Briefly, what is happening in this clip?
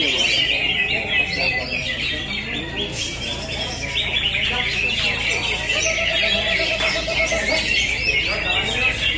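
Many caged greater green leafbirds (cucak hijau) singing at once, a dense, unbroken stream of rapid high chirps and trills, with a faint murmur of voices underneath.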